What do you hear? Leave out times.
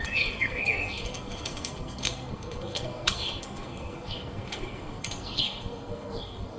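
Rolling pizza cutter slicing through a baked bun pizza's crust on a wooden board.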